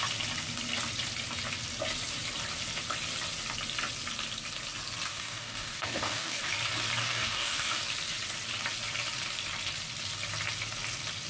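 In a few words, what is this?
frying oil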